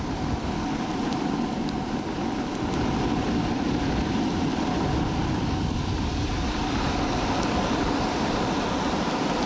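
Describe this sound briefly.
Longboard wheels rolling over pavement.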